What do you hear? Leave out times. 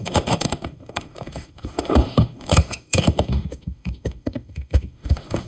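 Irregular small clicks, taps and metal scraping from a Vaultz lock box's combination wheels being turned by finger and probed with a table knife, with a few sharper knocks.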